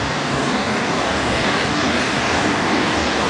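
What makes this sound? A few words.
traffic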